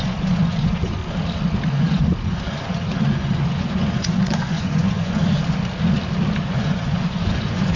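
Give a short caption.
Wind buffeting the microphone of a camera on a bicycle climbing a road: a steady low rumble that flutters unevenly in level.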